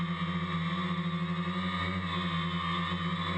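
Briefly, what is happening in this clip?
Quadcopter's electric motors and propellers running steadily in a hover, heard up close from the GoPro mounted on the aircraft: a loud, even drone with a higher whine over it.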